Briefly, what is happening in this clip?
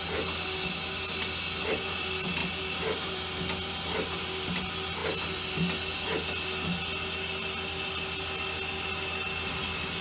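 2008 Mazak Quick Turn Nexus 250-II MSY CNC lathe running at about a thousand RPM: a steady motor whine and hum.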